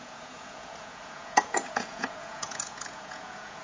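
Series of small sharp clicks and taps, one cluster about one and a half seconds in and a few more near three seconds, from hands handling the fly-tying vise and hook while deer hair is worked onto the shank.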